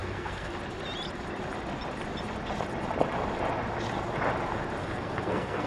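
A vehicle engine idling with a low steady hum under open-air noise. Near the end a short call rises and falls in pitch.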